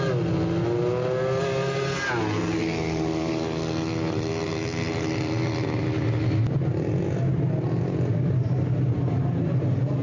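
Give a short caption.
Drag-race motorcycle engines revving hard.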